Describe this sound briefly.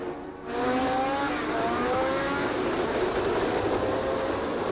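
Formula One racing engines at full race revs as cars go by close to the track.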